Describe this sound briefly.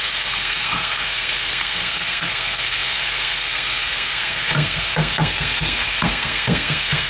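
Ground sausage and chopped bacon sizzling in a nonstick skillet.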